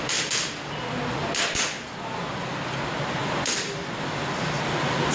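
Airsoft pistol shots: two quick pairs of sharp pops, a single shot a couple of seconds later, then a fast string of five or six shots near the end.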